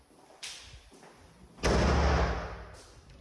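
A door slams shut just after one and a half seconds in, a sudden loud bang that rings on and dies away over about a second and a half in the bare, tiled room, blown shut by the wind. A lighter click comes about half a second in.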